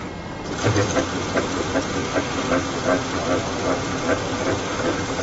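Milling machine spindle turning slowly in reverse to back an M5 tap out of a freshly tapped hole in a toothed pulley. It is faint, with a regular light ticking about three times a second that starts about half a second in.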